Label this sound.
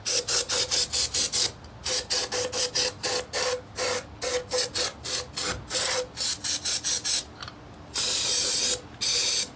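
spray can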